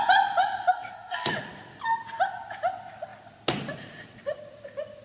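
A girl crying theatrically: high-pitched sobs in quick short catches, loudest at the start and fading in and out, with two sharp thumps about one and a half seconds in and near the four-second mark.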